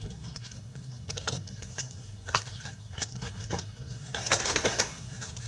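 Dry palm frond stalks and a thin vine cord crackling and clicking as the cord is wound and knotted around them by hand, with a denser run of crackling about four and a half seconds in.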